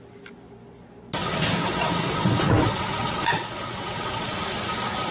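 Over a steady hiss, a dull knock and then, about a second later, a sharp snap. This is the metal snap lid on a hot canning jar of dill pickles popping down as it cools, the sign that the jar has sealed.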